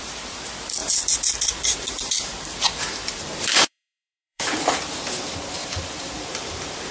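Pointed scribing tool scratching a line into a plexiglass plate: a quick run of short, high, scratchy strokes lasting about a second and a half. A louder knock follows, and the sound cuts out briefly.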